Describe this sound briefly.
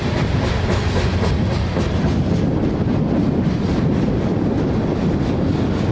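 CSX freight train rolling past, with the steady low drone of its mid-train GE diesel locomotives (an ES44AH and an ES40DC) and the wheels clicking over rail joints.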